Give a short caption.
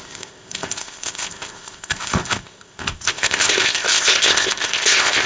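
Cellophane-wrapped Donruss Optic basketball cello packs crinkling as they are lifted out of the box and handled, in long stretches broken by brief pauses.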